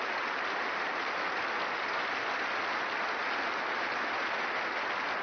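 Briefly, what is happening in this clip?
A large theatre audience applauding steadily in a long standing ovation, easing slightly a few times.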